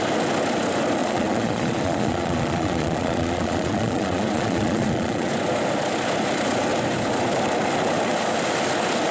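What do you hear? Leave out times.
Boeing B-29 Superfortress's Wright R-3350 radial engines running on the ground just after start-up, a loud steady drone with propeller noise.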